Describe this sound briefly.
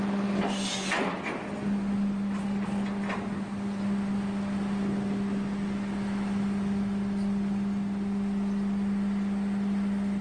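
Rear-loader garbage truck's packer cycling.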